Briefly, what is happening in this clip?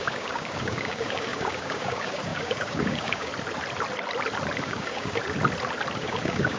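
Water flowing over a waterfall: a steady, even rush of running water.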